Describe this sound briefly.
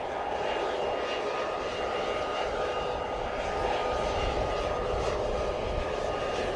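Bombardier Global 7500 business jet's two GE Passport turbofans running at taxi power as the jet rolls past: a steady rushing roar with a high, steady whine over it.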